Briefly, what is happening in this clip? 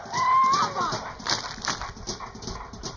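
Seated group of performers clapping and slapping in a fast, dense rhythm.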